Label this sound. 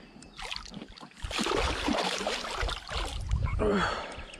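fish splashing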